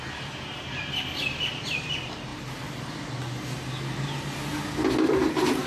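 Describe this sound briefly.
Plastic toy animal figures knocking against a platform of plastic building blocks as they are set down.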